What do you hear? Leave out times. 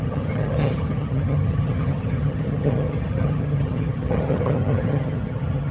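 Distant approaching train: a steady low rumble with a few faint clanks from the wheels on the track.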